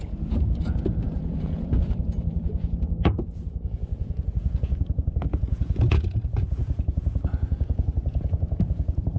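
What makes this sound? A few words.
boat motor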